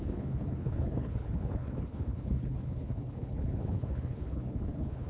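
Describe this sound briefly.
Rigid inflatable boat running at speed: a steady low engine drone under heavy wind buffeting on the microphone.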